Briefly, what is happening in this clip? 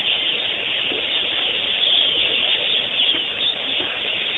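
A steady, dense hiss.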